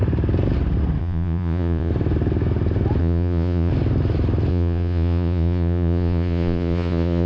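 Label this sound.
ATV engine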